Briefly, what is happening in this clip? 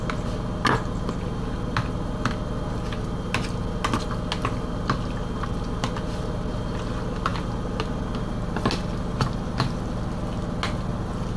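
A metal spoon stirring a raw ground-meat and diced-vegetable mixture in a plastic container: scattered irregular clicks and taps as the spoon knocks the container.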